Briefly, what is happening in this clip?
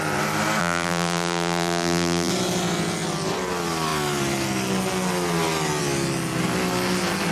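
Two small single-cylinder CG-class racing motorcycles at full race pace, their engine notes repeatedly climbing and dropping in pitch as the riders accelerate, shift and back off through the bends.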